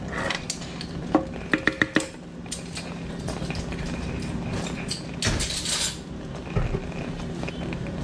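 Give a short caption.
Silicone spatula stirring thick, syrupy apple pie filling in a pan.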